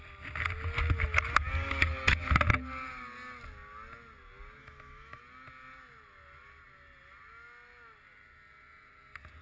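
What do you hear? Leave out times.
Two-stroke snowmobile engines running, their pitch wavering up and down.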